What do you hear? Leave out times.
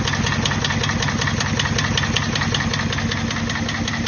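Automatic pearl riveting machine running: a steady buzz of its vibratory nail feeder under a dense, rapid mechanical clatter, continuous with no break.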